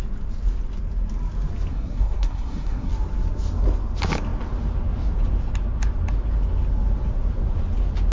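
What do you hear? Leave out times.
Intercity coach running, heard from inside the passenger cabin: a steady low engine and road rumble.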